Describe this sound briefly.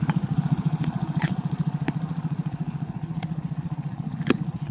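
Small motorcycle engine running steadily.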